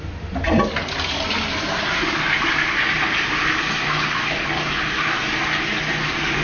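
Toilet flushing: a sudden rush of water about half a second in, then a steady, hissing flow of water that keeps running.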